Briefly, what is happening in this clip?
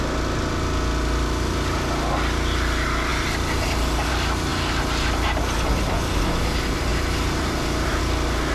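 An engine running steadily at one speed, a constant hum of several even tones.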